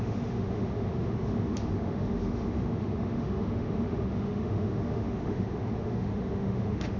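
Steady low hum of room background noise, with three brief faint clicks: one just after the start, one about one and a half seconds in and one near the end.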